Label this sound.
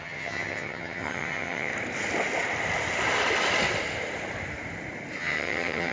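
surf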